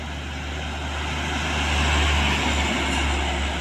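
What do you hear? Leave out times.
Heavy diesel trucks passing one after another on a highway, each engine drone and tyre noise swelling as it nears and fading as it goes.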